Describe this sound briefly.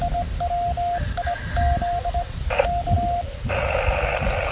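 Morse code sidetone from a portable HF transceiver, a single beep of about 700 Hz keyed by hand in dots and dashes, sending "HW? K" to hand the contact back to the other station.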